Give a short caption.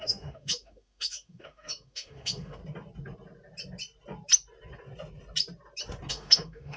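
Red siskin in breeding condition giving repeated short, high chirps and calls, a few sweeping downward in pitch. Irregular knocks and flutters run through them as the bird moves about the wooden perches of its cage.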